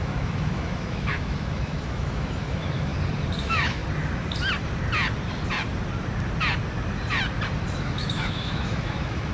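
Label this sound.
birds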